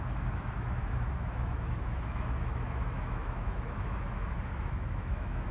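Steady low rumble of an idling car engine under constant outdoor background noise.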